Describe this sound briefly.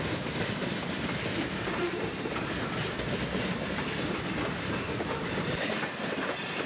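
Freight train of covered grain hopper cars rolling over a railroad diamond crossing, the wheels banging and clattering steadily across the crossing's rail gaps.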